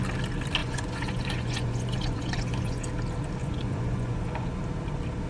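Water pouring steadily from a plastic bottle into the plastic jug of a 12-volt car kettle-cooker, over a steady low hum.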